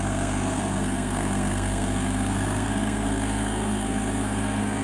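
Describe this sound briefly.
Kubota tractor engine running steadily as the tractor drives along a trail.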